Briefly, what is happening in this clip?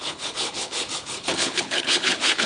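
Wood rasp being worked by hand over a wooden spoon blank, scraping in quick, even back-and-forth strokes.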